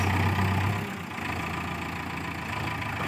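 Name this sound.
backhoe loader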